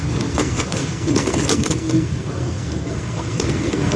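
Clear plastic clamshell pastry container clicking and crackling as it is handled and lifted, in several sharp clicks, most of them between about half a second and two seconds in and one more near the end, over a steady low store hum.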